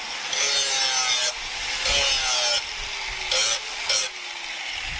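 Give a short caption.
Angle grinder with an abrasive disc grinding the bevel of a forged steel knife blade in repeated passes, its pitch wavering up and down with each pass.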